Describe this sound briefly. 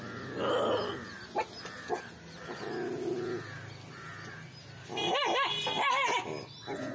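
Young dogs barking and yapping as they play-fight.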